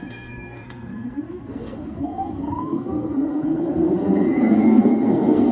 Soundscapes > Urban
final tram 15
hervanta, finland